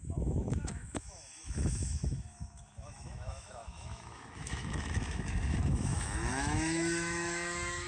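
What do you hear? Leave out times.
Wind buffeting the microphone in gusts.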